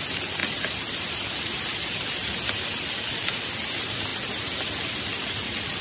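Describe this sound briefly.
Steady rain falling on leafy foliage: an even hiss with scattered louder drops.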